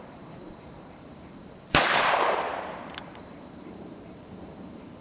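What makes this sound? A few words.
handgun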